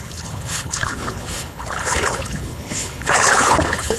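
Water sloshing and lapping around a miniature poodle as she paddles through shallow water, with a louder splashing rush about three seconds in.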